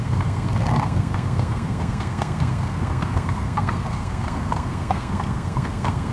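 Hooves of two police horses clip-clopping faintly and irregularly at a slow walk on concrete.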